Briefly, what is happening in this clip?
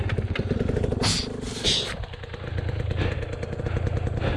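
Scattered knocks and rattles.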